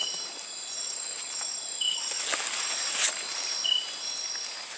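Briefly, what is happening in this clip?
Night chorus of insects.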